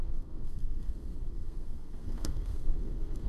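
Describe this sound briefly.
Blizzard wind at around 120 km/h buffeting an outdoor security camera's microphone.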